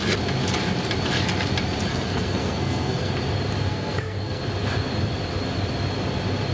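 Electric potato ricing machine running steadily with a low hum as cooked potato is pressed through its perforated drum, with light clicks and scraping from the stirring arm through the first few seconds.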